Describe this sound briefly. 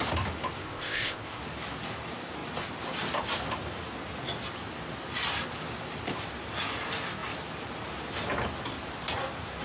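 Scattered light knocks and clicks of objects being handled.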